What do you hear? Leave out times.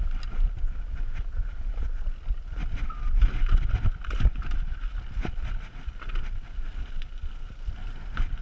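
Mountain bike riding down a rough forest trail, heard from a camera on the bike: wind rumble on the microphone, the rattle of the bike, and many sharp knocks from roots and rocks.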